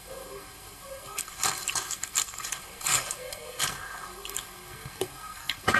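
Close-miked eating sounds: a run of small clicks and smacks from chewing fried fish and picking it apart by hand, with one sharp, louder click near the end.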